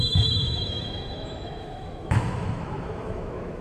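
Referee's whistle blown in one long blast of about two seconds, then a single sharp smack of a volleyball being struck a little past halfway.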